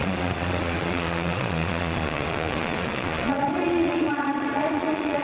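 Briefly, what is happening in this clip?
Swimming race in an echoing indoor pool hall: a steady wash of splashing water and crowd noise over a low hum.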